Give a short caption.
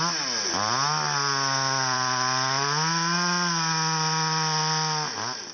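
Farmertec JonCutter G5800 55–60cc two-stroke chainsaw revving up and down several times.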